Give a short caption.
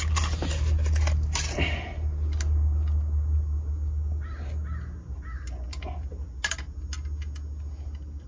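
Metal clinks, taps and a few sharp knocks as the cut-open shell and end cap of a stock Yamaha R6 muffler are handled and fitted back together by hand.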